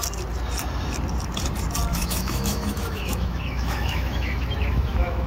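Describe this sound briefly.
Fillet knife cutting along the backbone of a large snapper, faint scraping and crunching through flesh and scales with scattered small clicks, over a low steady rumble.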